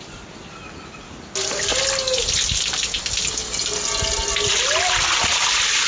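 Water from an outdoor tap running and splashing into an aluminium colander in a stone sink, starting suddenly about one and a half seconds in after a quiet stretch; near the end, leafy greens are tipped into the running water.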